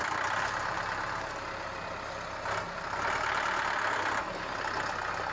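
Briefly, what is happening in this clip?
Mahindra compact tractor's diesel engine running under the load of the front-end loader scooping and lifting gravel.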